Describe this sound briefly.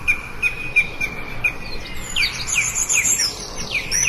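Songbirds chirping and singing: quick high trills and runs of short repeated whistled notes, several birds at once. The recording is mixed as 8D audio, so the birds move around the listener's head on headphones.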